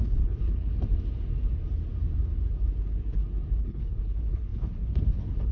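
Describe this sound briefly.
Steady low rumble of a car being driven, heard from inside the cabin: engine and tyre noise on a wet road.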